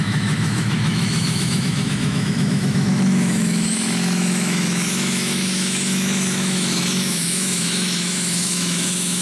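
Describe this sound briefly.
Modified pulling tractor's turbocharged V8 engine running hard at steady high revs.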